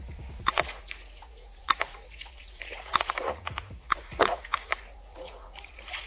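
A fishing rod cast and reeled in from a canoe: a string of sharp clicks and knocks from the reel and tackle, with light water splashing, over a steady low hum.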